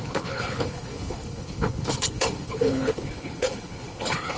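Metal spoons scraping and clicking against the inside of young coconuts as the soft meat is scooped out: a handful of short, sharp clicks, the loudest about three and a half seconds in.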